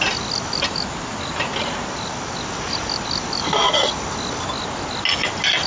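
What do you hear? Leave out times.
Crickets chirping.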